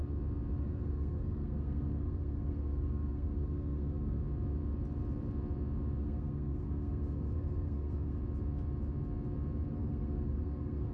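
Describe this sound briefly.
Steady in-flight cabin noise of an Airbus A320 airliner: a constant deep engine drone and rush of air, with several steady hum tones running through it.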